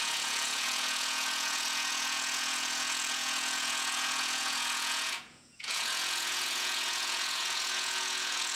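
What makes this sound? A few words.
power tool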